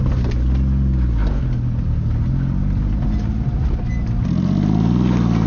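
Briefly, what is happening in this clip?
Honda Acty mini truck's small three-cylinder engine pulling the truck along a dirt track, its revs rising and falling several times as it climbs.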